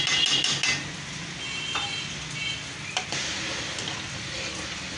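Steel ladle clinking against an aluminium pot while stirring thick kadhi: a quick run of ringing clinks in the first second, a few more about two seconds in and one more just after three seconds, over a steady low hum.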